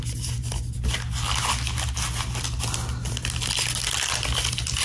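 Foil wrapper of a Panini trading card pack being torn open and crinkled by hand. It starts as faint rustling, then turns to loud, irregular crackling from about three and a half seconds in.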